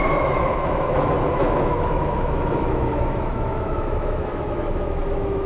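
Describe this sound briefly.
MTR M-train electric multiple unit running in a tunnel, heard from inside the car: steady loud wheel and running noise, with a motor whine whose pitch falls slowly as the train slows.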